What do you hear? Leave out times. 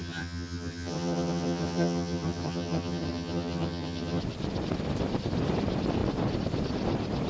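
Strong wind blowing across the microphone: a loud, steady rush with heavy low rumble, changing character a few times.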